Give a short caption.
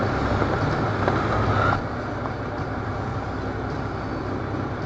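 A 4x4's engine and tyres running steadily as it drives slowly down a rough track, heard from inside the cabin.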